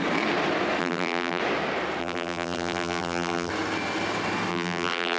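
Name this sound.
monster truck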